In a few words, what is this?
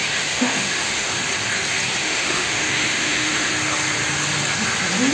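sizzling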